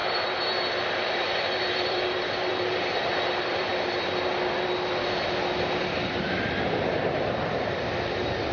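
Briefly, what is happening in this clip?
Jet airliner engines running.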